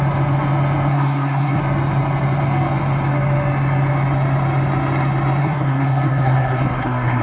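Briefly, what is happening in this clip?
Car AM radio hissing with static and a few faint crackles, the crackles coming from lightning discharges.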